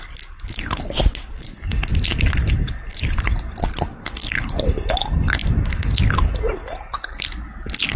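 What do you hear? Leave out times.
Close-miked ASMR mouth sounds.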